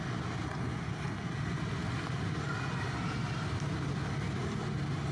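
Steady low background rumble with a light hiss, and one faint tick about three and a half seconds in.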